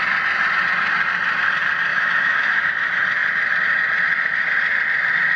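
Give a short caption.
HO-scale model freight train rolling past, its metal wheels rattling and hissing on the rails.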